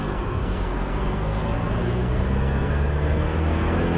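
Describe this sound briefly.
A motor vehicle accelerating past.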